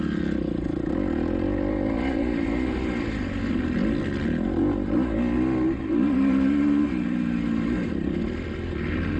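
Kawasaki KX250XC dirt bike engine revving hard and easing off again and again, its pitch rising and falling with the throttle, with brief drops about five and a half and eight seconds in.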